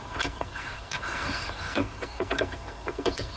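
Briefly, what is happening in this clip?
A screwdriver backing out the screws of a plastic centre dash bezel: scattered clicks and light scrapes of the tool and trim.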